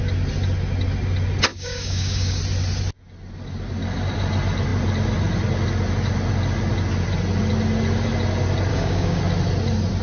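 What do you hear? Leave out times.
Semi-truck's diesel engine running, heard from inside the cab as the truck moves slowly.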